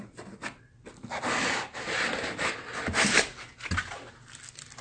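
Dense foam packing insert being pulled up and out of a cardboard shipping box: about two seconds of loud scraping and rustling of foam against cardboard, with a few soft knocks near the end.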